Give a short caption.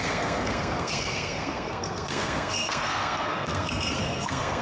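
Badminton rally: rackets striking the shuttlecock in sharp, irregular cracks, with sneakers squeaking on the wooden court floor, echoing in a large hall. Players and onlookers talk underneath.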